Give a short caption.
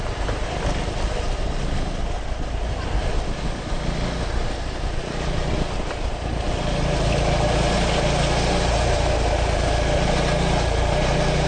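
KTM 390 Adventure's single-cylinder engine running steadily while riding a rough dirt road, under a low rumble of wind on the microphone.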